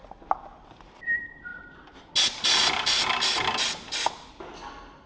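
A workshop tool running in a rapid series of short, ratchet-like bursts for about two seconds, preceded by a few light metal clicks and a brief faint whistle.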